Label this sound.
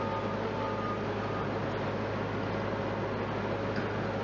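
reversing alarm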